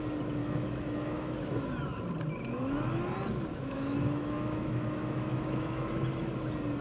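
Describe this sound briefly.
Car engine and road noise heard from inside the car, played back fast.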